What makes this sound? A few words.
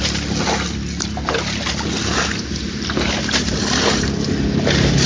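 engine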